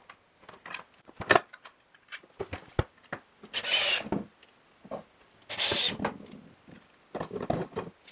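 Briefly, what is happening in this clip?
Corded electric drill run in short bursts, about five of them with the first the longest, as a stair-rail bracket is fastened to the handrail. Clicks and knocks of handling come between the bursts.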